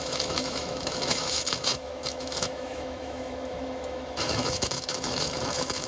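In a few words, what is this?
arc welder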